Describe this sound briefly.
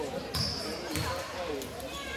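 Basketball bouncing on a hardwood gym floor.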